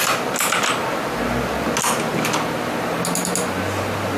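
Computer keyboard typing: a few short, scattered bursts of key clicks, as a value is entered.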